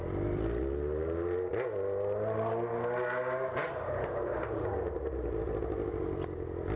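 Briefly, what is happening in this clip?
Yamaha XJ6's inline-four engine on a straight-pipe exhaust with no muffler, ridden at low speed.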